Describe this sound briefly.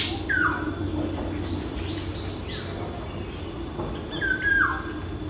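Birds calling.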